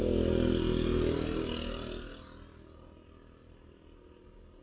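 A road vehicle passing close by: engine and tyre noise swelling to a peak in the first second or two, then fading away by about three seconds in.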